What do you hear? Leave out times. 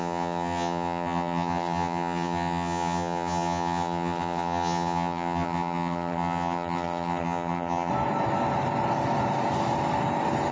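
Steady room noise: a continuous hum and hiss, like ventilation or air conditioning, with a few faint ticks.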